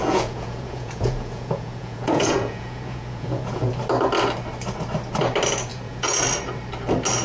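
Plastic Lego bricks clicking and clattering on a wooden table as they are handled and pulled apart, mixed with scrapes and rustles of a cardboard box being opened. Irregular short clatters come every second or so, a few of them drawn out into brief scrapes.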